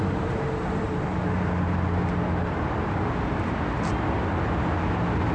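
Steady low rumble of distant city traffic with a faint low hum, plus a single light tap about four seconds in.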